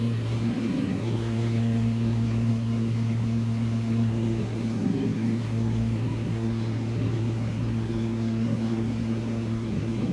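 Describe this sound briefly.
Light propeller airplane's engine heard inside the cabin in cruise: a steady drone with a low hum and no change in power.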